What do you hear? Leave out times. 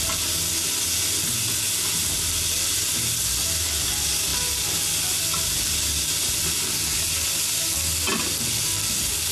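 Sliced green peppers sizzling steadily in oil in a nonstick frying pan while being stirred with wooden chopsticks.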